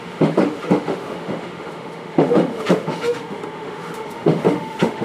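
Wheels of a JR Kyushu 303 series electric train knocking over track joints, heard from inside a motor car: three groups of two or three sharp knocks about two seconds apart. Underneath runs a steady rumble with a thin electrical whine from the Hitachi IGBT VVVF drive, and a new steady tone comes in near the end.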